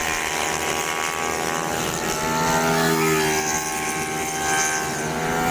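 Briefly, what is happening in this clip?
Racing automatic scooters going through a bend at high revs. Their engine notes rise and fall in pitch in waves as the bikes pass one after another.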